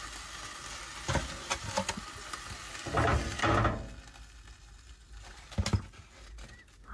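Steaks sizzling in a frying pan on a Coleman propane camp stove, with a fork clicking and scraping against the pan as they are lifted out, loudest about three and a half seconds in. The sizzle fades away soon after.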